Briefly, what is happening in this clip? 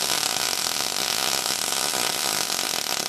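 Electric arc welding.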